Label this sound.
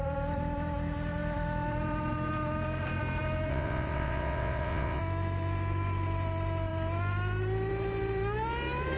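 car engine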